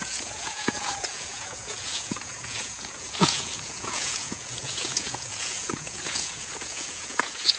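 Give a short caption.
Footsteps and rustling of several people walking through grass and leafy undergrowth, with irregular crackles of brushed leaves and stems.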